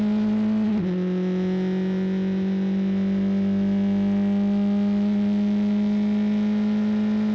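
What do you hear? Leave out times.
Open-wheel race car engine at full throttle, heard onboard.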